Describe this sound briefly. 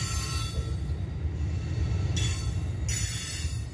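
Amtrak Keystone passenger train, an ACS-64 electric locomotive hauling Amfleet coaches, rolling past with a steady rumble of wheels on rail.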